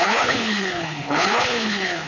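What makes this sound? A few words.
engine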